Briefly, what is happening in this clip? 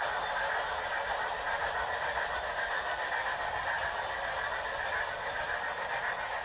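Several HO-scale model steam locomotives running together, their DCC sound decoders playing steam chuffing through small onboard speakers over the clicking and rattle of wheels on sectional track.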